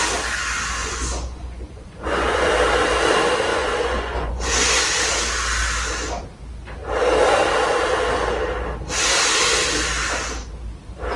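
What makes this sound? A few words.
breathing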